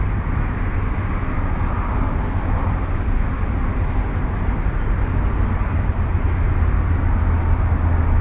Traffic Sound, Environmental sounds, Binaural recordings, Zoom H4n+ Soundman OKM II ( SoundMap20140117- 8)